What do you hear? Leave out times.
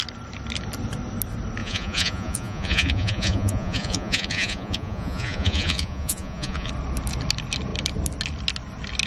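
Loose pearls clicking against one another as they are picked out of the mollusc's flesh and gathered in a hand: many small, hard, irregular clicks.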